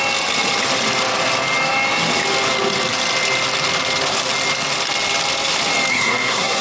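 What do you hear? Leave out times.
AHWI SF1100 tractor-mounted stump grinder running steadily under load, its cutter head grinding a stump and roots into chips in the soil, with a steady high whine over the machine noise.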